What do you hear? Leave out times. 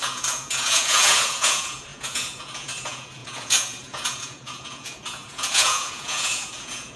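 Moving-head beam lights on a lighting truss moving, their motors and mechanisms clicking and rattling in irregular bursts over a steady low hum.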